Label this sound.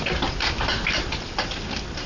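hail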